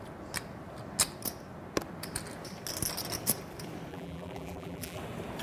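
Clay poker chips clicking against each other as they are handled at the table, in scattered sharp clicks with a short cluster of clicks near the middle.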